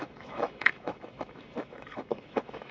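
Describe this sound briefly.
Close-miked chewing of crispy fried chicken.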